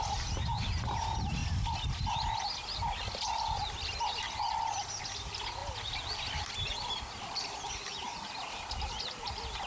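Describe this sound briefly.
Wild birds calling.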